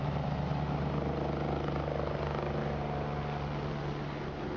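Medical helicopter lifting off from its pad: a steady rotor beat with turbine whine over it.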